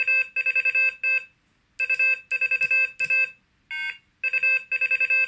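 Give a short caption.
Morserino-32 Morse code trainer sending three-character call signs as groups of beeps through its small built-in speaker, each group echoed back on an iambic paddle in the same sidetone.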